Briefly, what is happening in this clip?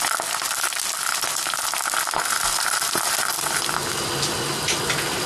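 An egg frying in hot oil in a stainless steel pan.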